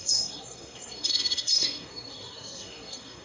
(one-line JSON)
{"title": "Les Clairières, Verneuil-sur-Seine, France - un matin au soleil dhiver à Verneuil", "date": "2020-02-18 00:31:00", "description": "AT4041 couple (ORTF), SD302 preamp, Zoom H6 recorder.\nstarlings, tit, woodpecker, and blackbird taking their breakfast in the grass under the trees in Verneuil.", "latitude": "48.99", "longitude": "1.96", "altitude": "33", "timezone": "Europe/Paris"}